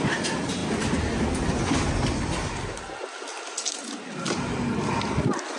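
Outdoor town-street ambience: a low rumble that cuts out abruptly about two and a half seconds in, over a faint background hum with scattered small clicks.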